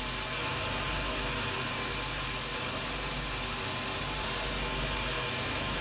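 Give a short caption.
A motor-driven wire brush wheel spinning on a threaded spindle and brushing the metal housing of an old electric drill, a steady machine noise.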